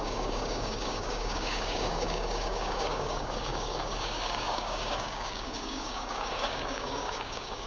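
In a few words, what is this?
model train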